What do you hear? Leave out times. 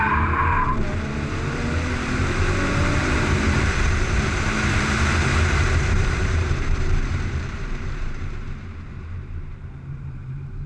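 Nissan 350Z's 3.5-litre V6 revving up and down as the car is driven hard through an autocross course.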